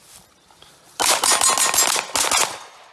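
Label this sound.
pistol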